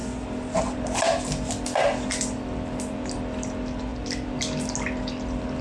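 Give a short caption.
Purified water poured from a large plastic bottle into a funnel and hose, trickling faintly into the water tank of a picosecond laser machine, with occasional sharp clicks and crackles from handling the plastic bottle. A steady low hum runs beneath.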